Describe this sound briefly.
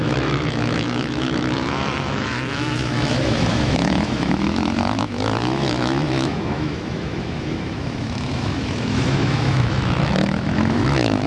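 Several MX1 motocross bikes racing together, their engines overlapping and rising and falling in pitch as the riders work the throttle.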